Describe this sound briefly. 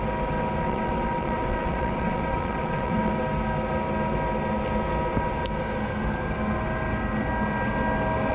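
Prescott Drillunit 150-G drill press powered up and running, giving a steady hum made of several fixed tones.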